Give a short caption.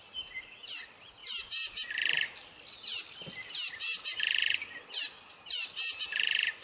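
Birds calling.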